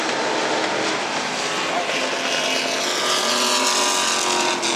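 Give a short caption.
Several dirt-track stock car engines running around the oval, their pitch rising and falling as the cars come round and pass.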